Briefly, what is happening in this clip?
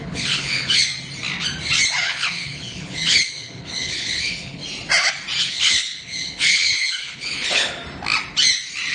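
Severe macaw squawking: a long, rapid run of short, harsh calls with only brief pauses.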